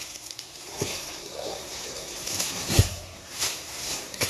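Plastic wrapping on a large box crinkling and rustling as it is handled, with a few sharp knocks, the loudest about three seconds in.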